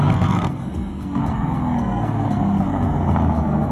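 Semi truck's diesel engine running loudly with heavy exhaust noise, easing off briefly about a second in and then picking up again.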